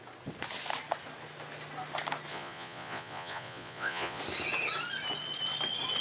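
Dog whining in high, drawn-out glides that rise and fall, starting about halfway through, after a stretch of scattered clicks and rustles.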